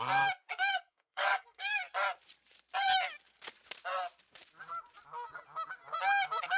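Domestic geese honking: a run of loud, repeated honks, becoming a denser chorus of several geese calling over one another from about four and a half seconds in.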